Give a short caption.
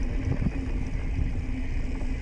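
Mountain bike descending a dirt trail: a steady rumble of wind and tyres on the bike-mounted camera, with a few knocks from the bike over bumps.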